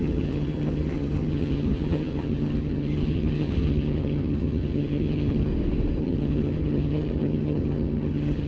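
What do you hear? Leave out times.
Freight cars of a CSX train rolling steadily past close by: a loud, even rumble of steel wheels on the rails.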